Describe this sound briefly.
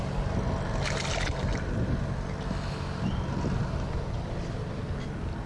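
Wind buffeting an action camera's microphone: a loud, low, rumbling rush that swells and eases with the gusts.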